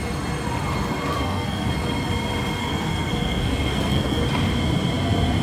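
Kawasaki C151A electric multiple unit pulling away from the platform: a low rumble with steady high whines, and from about four and a half seconds in a whine that rises in pitch as the train gathers speed.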